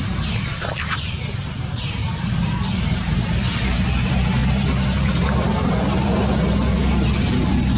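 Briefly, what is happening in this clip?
Forest ambience.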